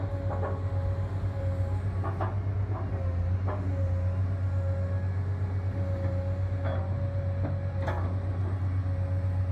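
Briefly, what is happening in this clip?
Diesel engine of a 2008 Cat M316D wheeled excavator running steadily while the boom and bucket are worked, with a hydraulic whine coming and going. Occasional metal clanks are heard.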